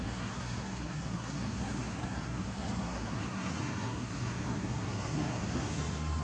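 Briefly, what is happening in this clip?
Steady road traffic noise.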